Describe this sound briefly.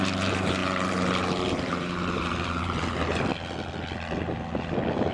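1975 Piper PA-28R-200 Arrow's four-cylinder Lycoming engine and propeller at full takeoff power: a steady drone that grows louder as the plane accelerates down the runway and passes. It keeps running as the plane lifts off and climbs away.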